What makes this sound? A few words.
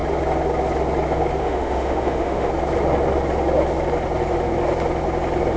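car engine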